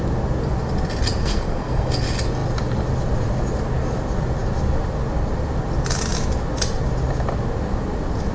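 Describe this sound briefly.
Carving knife slicing small chips from a hand-held jelutong figure: short, irregular paring strokes of the blade scraping through the wood.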